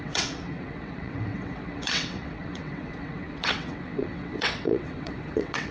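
Window blinds clicking and knocking as a cat paws at the cord and its pull knob, which swings against the slats. There are about five sharp clicks at uneven intervals, the loudest about one and a half seconds in, with a few softer knocks between them.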